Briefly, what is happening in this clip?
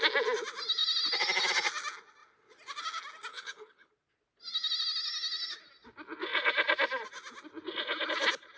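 Goat bleating.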